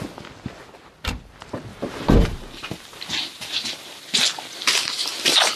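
A vehicle door slams shut with one loud thud a little over two seconds in, after a softer knock. Scattered light footsteps and small scuffs follow.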